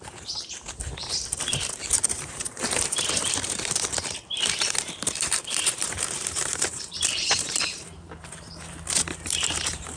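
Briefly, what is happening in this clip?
Guinea pigs chewing and tearing at flowers and greens: a run of small crunchy clicks and rips.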